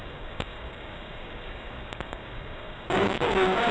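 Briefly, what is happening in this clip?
Loud, distorted static from a recording fault. It cuts in suddenly and stays pinned at full level.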